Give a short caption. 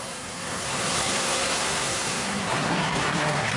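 Heavy rain falling.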